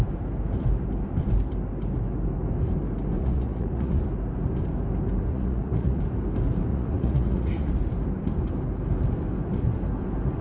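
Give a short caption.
Road noise inside a moving car: a steady low rumble of tyres and engine at cruising speed, heard from the cabin.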